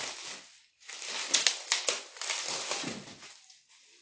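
Clear plastic bubble wrap crinkling and rustling as it is pulled and handled around a packed item, in irregular bursts with a brief pause about a second in.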